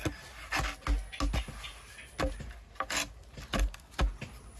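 Loose wooden planks knocked and scraped into place against the mouth of a clay oven: a series of irregular sharp wooden knocks with rubbing between them.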